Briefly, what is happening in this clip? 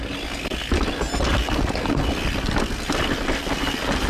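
Mountain bike ridden over a dry dirt and rocky trail: tyres crunching over dirt and stones and the bike rattling and knocking over bumps, with steady wind rumble on the microphone.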